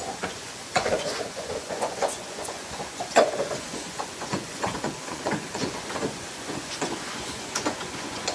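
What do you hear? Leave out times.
A Rottweiler and a shih-poo chewing on chew bones: faint, irregular clicks and scrapes of teeth on bone.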